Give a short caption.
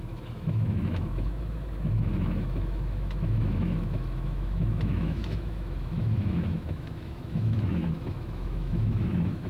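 Inside a vehicle cabin: the engine runs low and steady as the vehicle backs slowly through floodwater.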